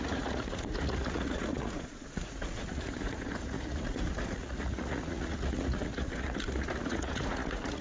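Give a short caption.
Mountain bike rolling fast down a rocky trail.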